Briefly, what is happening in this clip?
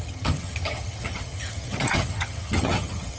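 Metal clatter.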